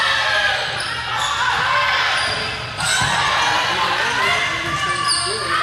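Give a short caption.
Volleyball rally in an echoing gym: players and spectators keep calling and shouting while the ball is struck several times with short thuds. Sneakers squeak briefly on the hardwood floor.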